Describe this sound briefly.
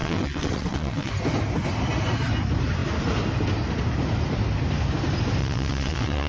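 Double-stack intermodal freight train rolling past at close range: the steady rumble and clickety-clack of the well cars' wheels over the rails.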